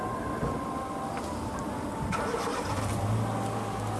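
Car-park traffic: a car engine running, with a low steady engine hum that comes in about three seconds in.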